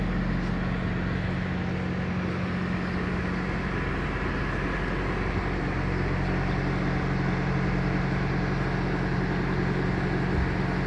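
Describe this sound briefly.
Volvo FH truck's diesel engine idling steadily, a low even hum, with a couple of brief light knocks.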